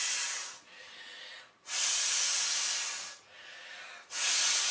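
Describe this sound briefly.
A large inflatable beach ball being blown up by mouth.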